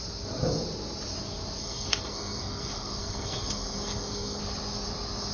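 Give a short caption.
Steady high-pitched insect chorus.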